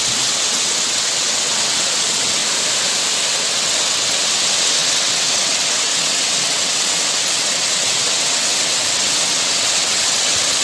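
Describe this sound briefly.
Steady rush of a rain-swollen waterfall pouring off a rock cliff.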